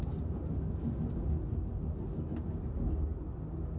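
Penang Hill funicular car running downhill on its rails, a steady low rumble heard from inside the car, with a few faint clicks.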